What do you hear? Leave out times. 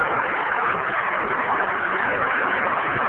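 Steady hiss of a recording's background noise, with no speech.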